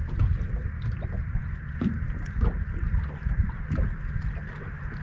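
Wind buffeting the microphone over the hiss of water lapping against a bass boat's hull, with a few small scattered knocks.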